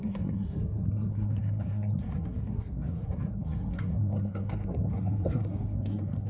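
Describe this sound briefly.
Dog gnawing on a hard white chew bone, its teeth clicking and scraping irregularly on the bone. A steady low hum runs underneath.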